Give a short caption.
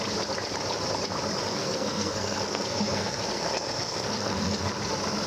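Chicken pieces and whole tomatoes frying in hot oil in a karahi: a steady, loud sizzle.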